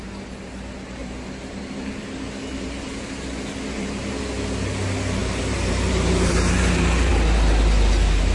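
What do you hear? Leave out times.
A motor vehicle approaching and passing close by.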